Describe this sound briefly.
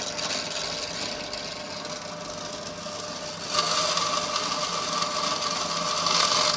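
Bench drill press running steadily, its bit boring holes through the steel tang of a knife blank held in a drill-press vise.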